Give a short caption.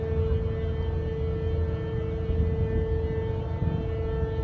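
Steady hum from the Viaduct Harbour lifting footbridge as its leaf rises, one unchanging tone over a low rumble.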